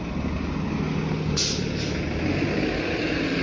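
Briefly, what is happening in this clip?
City transit bus engine running as the bus pulls away and drives off.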